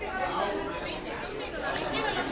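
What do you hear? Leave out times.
Background chatter of many people talking at once in a crowded room, steady, with no single voice standing out.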